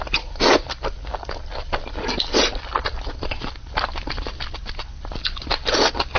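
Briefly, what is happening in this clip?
Close-miked mouth sounds of a person eating thick noodles in chili sauce.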